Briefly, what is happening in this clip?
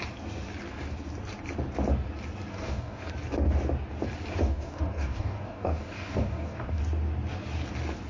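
Hands mixing a thick, coarse chana dal pakora batter in a steel bowl: soft squishing with a few sharp clicks against the bowl.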